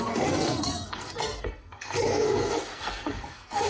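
Loud slurping of instant rice noodles sucked straight from a paper cup, in several long noisy draws with short breaks between them.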